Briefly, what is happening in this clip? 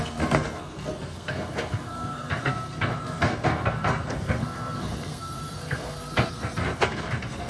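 John Deere hydraulic excavator working: its diesel engine runs steadily under load, with a whine that comes and goes, while the bucket digs and scrapes through earth and brush, giving repeated knocks and crunches.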